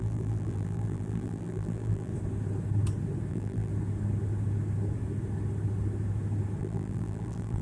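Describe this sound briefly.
Turboprop airliner cabin noise on descent with the landing gear down: a steady drone of the engines and propellers, with a strong low hum and a few light knocks.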